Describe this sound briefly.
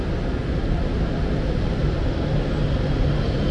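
A passenger train of SBB coaches rolling slowly along the platform.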